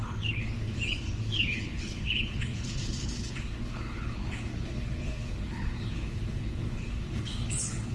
Soundscapes > Nature
Backyard Tree Frog May 13 2025 vTWO
A very nice surprise as I was going through this recording from a friend's backyard on a very pleasant, mildish-early spring day. A very vocal tree frog decided to "sing" out several times during the mid-morning. Now they are quite capable of producing a very loud call, but still, the loudness of this call-out has me thinking that the tree frog was very close to my recording set up. Recorded on May 13 2025 in Carbondale, a small town in southern Illinois using my Zoom F4 and one Lom UsiPro Omnidirectional microphone.
Field-recording, Frog, Nature, Naturesound